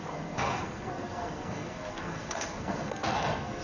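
Low murmur of voices in a room, broken by a few dull thumps, the loudest about three seconds in and another just before the end.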